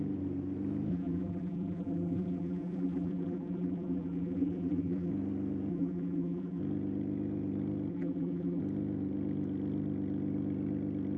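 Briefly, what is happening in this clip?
Decatted Ferrari 599's V12 idling steadily through its straight-through exhaust, heard close to the tailpipes.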